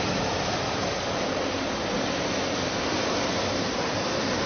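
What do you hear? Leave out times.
Water from an overflowing dam spillway pouring over a concrete sill and churning into foam below, a steady loud rush.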